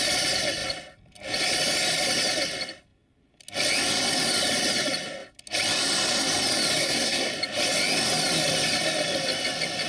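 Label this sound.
electric drill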